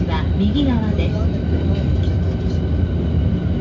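Steady low rumble of a train running, heard from inside a double-decker Green car.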